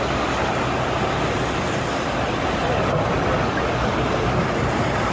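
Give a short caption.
Steady rushing noise of surf breaking on the shore.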